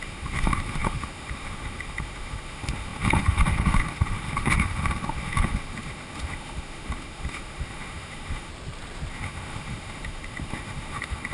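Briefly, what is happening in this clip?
Mountain bike rolling down dirt singletrack: a low rumble of tyres and rattling bike.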